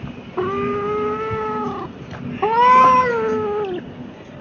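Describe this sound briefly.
Tabby-and-white cat meowing.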